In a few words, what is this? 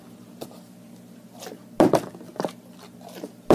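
water bottle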